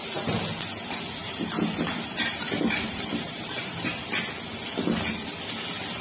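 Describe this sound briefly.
Oil sizzling steadily in a frying pan, with a few sharp clinks of a metal spoon on the pan.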